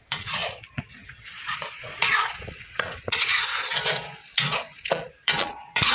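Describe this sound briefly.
Metal spatula scraping and clattering against a wok, stirring chopped pineapple in chilli paste.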